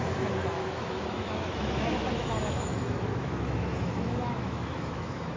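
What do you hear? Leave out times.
Street traffic with diesel city buses running close by at a bus stop, a bus engine running steadily low down.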